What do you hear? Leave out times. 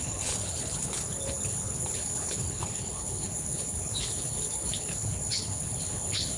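A steady, high-pitched chorus of insects holding two constant tones, with faint scattered clicks and rustles.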